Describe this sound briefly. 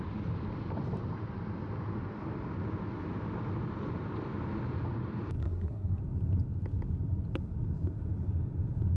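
Road noise inside a moving car: a steady low rumble of tyres and engine.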